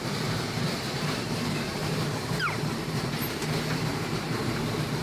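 Electric bumper car running across the rink floor: a steady rolling rumble of its motor and wheels, with a brief falling squeal about halfway through.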